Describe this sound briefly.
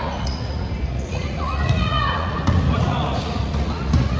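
Basketball being dribbled on a hardwood-style gym court amid players' shouts and sneaker squeaks during live play.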